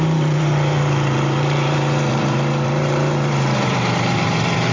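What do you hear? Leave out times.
Big-block engine of a monster mud truck on tractor tires revving as it churns through mud.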